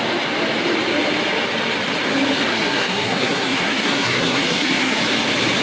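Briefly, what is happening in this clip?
Approaching train: a steady rail and engine noise that grows slightly louder.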